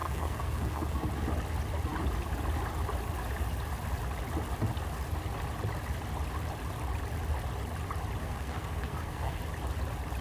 Electric boat ripples, Horsey Broad, Great Yarmouth, UK - Electric boat rippling through water channel in reeds
A beautiful March day on a slow moving small electric boat hired for 2 hours to enjoy the broads and channels in this peaceful landscape. Several Marsh Harriers were gliding overhead, sometimes displaying to each other. The electric motor sound is audible but compared to diesel thankfully quiet.